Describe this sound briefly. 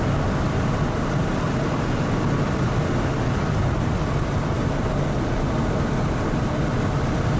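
Steady drone of a car cruising at highway speed, tyre, wind and engine noise heard from inside the moving car's cabin.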